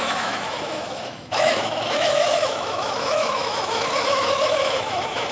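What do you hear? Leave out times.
RC scale crawler's electric motor and gearbox whining, the pitch rising and falling with the throttle as it crawls through mud, with a few short breaks.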